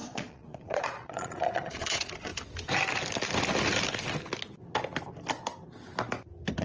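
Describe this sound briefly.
Clear hard-plastic snack canisters clicking and knocking as they are handled and set down, in a run of sharp, irregular clacks.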